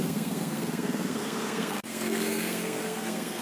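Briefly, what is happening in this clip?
Street traffic.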